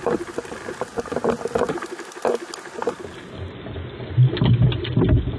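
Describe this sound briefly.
Water noise picked up by an underwater camera while snorkeling: a watery rush with irregular crackles and clicks.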